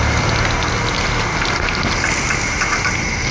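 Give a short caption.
Water from a hose spraying and pattering onto the fins of a bus radiator being rinsed clean.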